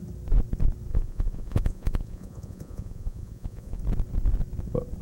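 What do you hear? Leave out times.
Irregular keystrokes on a laptop keyboard as terminal commands are typed, heard through the podium microphone as clicks and dull thumps, over a faint steady hum.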